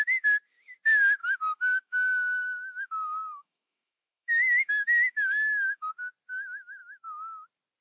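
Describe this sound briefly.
A man whistling a tune in four phrases with short pauses between them.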